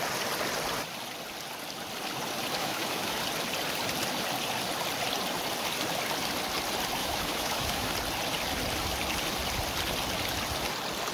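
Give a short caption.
Shallow river rapids rushing steadily.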